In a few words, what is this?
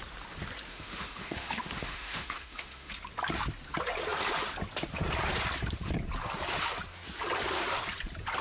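water splashing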